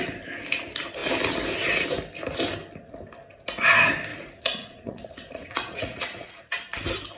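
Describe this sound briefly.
Close-miked eating of spiced sheep's head meat: wet chewing, lip smacking and slurping in an irregular run of short bursts, with louder bites here and there.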